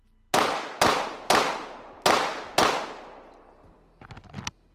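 Five pistol shots fired about half a second apart, each ringing out with a fading echo. A few faint clicks follow near the end.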